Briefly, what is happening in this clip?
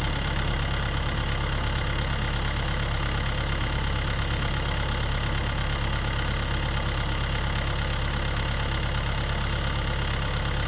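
Tractor engine running steadily at a constant speed, driving an irrigation pump, with a heavy low hum.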